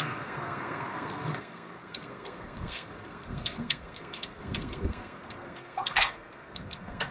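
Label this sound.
running water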